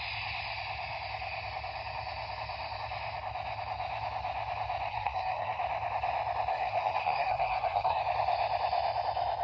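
Sound decoder of a ScaleTrains 'Big Blow' gas-turbine model locomotive playing a steady, hissing turbine sound through its small onboard speaker, growing louder as the locomotive passes close and dropping away near the end.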